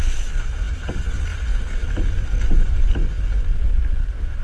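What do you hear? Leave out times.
Off-road Jeep engines running in a mud drag race.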